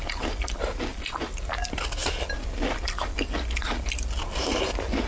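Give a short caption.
Close-miked biting, crunching and chewing of crisp black sesame taosu cookies, some of them dipped in coconut milk, with irregular crunches throughout. A steady low hum runs underneath.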